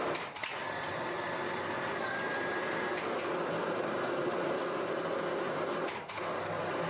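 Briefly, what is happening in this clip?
Factory machinery running with a steady loud noise, broken by abrupt cuts.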